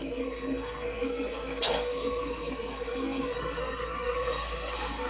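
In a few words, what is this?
machine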